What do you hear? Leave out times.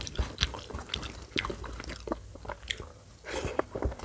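Close-miked chewing and biting of mutton curry and rice eaten by hand, a steady run of wet mouth clicks and crunches, with fingers squishing rice into curry on a steel plate.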